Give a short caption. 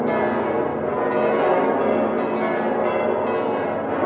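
Full peal of the Domtoren's hand-rung swinging bronze church bells, heard up close inside the bell chamber: many bells of different pitches striking over one another continuously, each stroke ringing on into the next.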